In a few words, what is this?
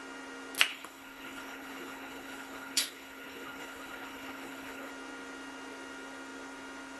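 TIG welder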